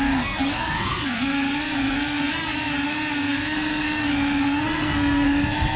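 Motors and propellers of a 3.5-inch cinewhoop FPV drone whining steadily in flight. The pitch dips and rises sharply with throttle changes about half a second and a second in, and again near the end.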